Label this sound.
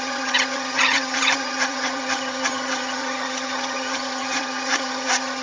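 sewing machine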